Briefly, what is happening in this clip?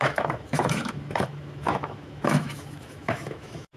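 Small plastic toy kitchen pieces clattering and knocking together as they are picked up, moved and set down by hand: irregular clicks and taps.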